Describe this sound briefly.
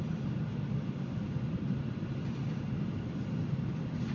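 Cabin noise of a Shinkansen bullet train running at about 280 km/h: a steady, rushing rumble.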